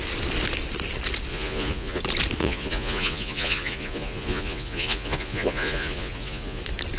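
Footsteps through wet swamp ground: boots crunching and scraping through soggy leaf litter, moss and twigs, with irregular small snaps.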